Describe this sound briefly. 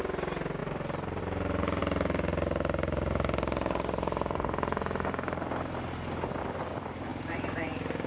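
CV-22 Osprey tiltrotor flying low with its proprotors tilted up in helicopter mode.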